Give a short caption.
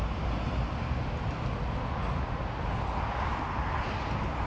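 Wind buffeting an action-camera microphone outdoors: a steady low rumble with a hiss of open-air background noise over it.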